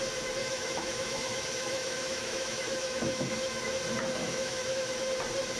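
Bowl-lift stand mixer running on low speed (setting 2) as it mixes flour and yeast mixture into pizza dough: a steady motor whir with an even whine.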